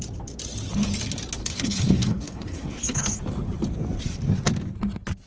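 Sharp clicks and knocks of fishing rods and gear being handled in an open fiberglass deck hatch on a small boat, over steady wind and water noise.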